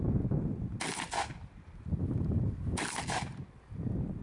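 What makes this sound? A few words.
shotgun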